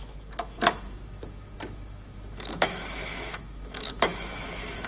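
A manual telephone switchboard being worked by hand: sharp clicks and clacks of its cord plugs and keys. About two and a half seconds in and again about four seconds in, each click is followed by a short buzz lasting about a second.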